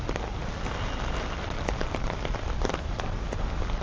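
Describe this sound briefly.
Steady rain falling, not too hard and pretty much straight down, with the sharp ticks of single drops landing close by.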